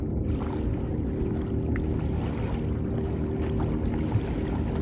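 Lakeshore ambience: a steady low drone under a faint rushing noise, with a faint high tick repeating two or three times a second.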